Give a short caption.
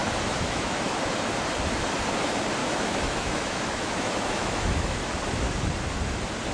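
Swollen river rushing over rapids: a steady, full roar of white water.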